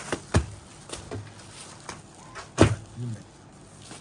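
Folded silk sarees being set down and handled on a shop counter: two dull thumps, about half a second in and near three seconds in, with a few lighter knocks between.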